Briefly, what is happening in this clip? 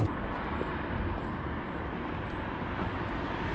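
Road traffic passing.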